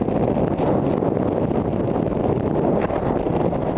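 Steady wind rushing over a helmet camera's microphone during a descent under an open parachute canopy.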